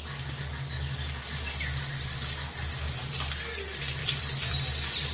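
Water from a garden hose running and splashing as an elephant is washed down, over a steady low hum.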